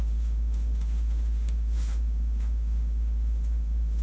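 A steady low hum, with a few faint snips and rustles of scissors cutting folded purple construction paper. The clearest snip comes about two seconds in.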